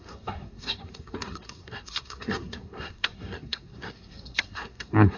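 A person chewing a mouthful of crisp raw cucumber, a faint run of irregular crunching clicks. A short hummed 'uhm' comes near the end.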